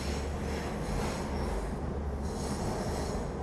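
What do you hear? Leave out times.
Subway train running, heard from inside the car as a steady low rumble.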